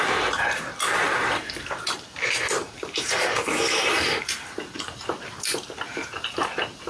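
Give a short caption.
Eating sounds of chewy, saucy tteokbokki rice cakes: wet slurps and smacking mouth noises in short bursts, with sharp clicks of chopsticks and small wet ticks scattered between them.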